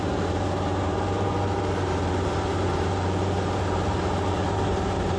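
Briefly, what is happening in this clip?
Farm tractor engine running steadily under load while it drives a rotary tiller through a flooded rice paddy, with a steady high hum over the low engine rumble.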